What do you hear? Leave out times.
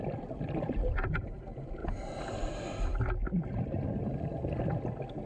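Scuba diver breathing underwater through a regulator.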